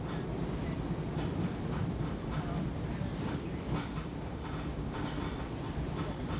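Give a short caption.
Long Island Rail Road commuter train running at speed, heard inside the passenger car: a steady rumble of wheels on track with a low hum and scattered clicks and rattles.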